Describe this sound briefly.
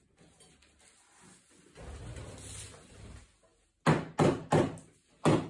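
Sharp knocks on a wooden chair frame as the back rail of an oak chair is tapped and pressed down onto its freshly glued spindles, in short clusters, the loudest a quick run of about five knocks late on, with softer rubbing and handling between. The rail is not seating fully: the glue is starting to dry.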